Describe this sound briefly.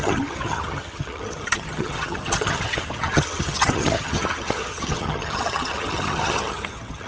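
Kayak paddle dipping and splashing in moving river water, with the water running and sloshing around the hull and many scattered knocks and bumps.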